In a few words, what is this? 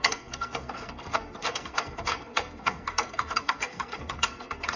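bolt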